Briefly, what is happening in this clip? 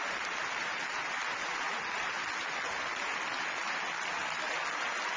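A large concert audience applauding, a steady dense clapping that holds at the same level throughout.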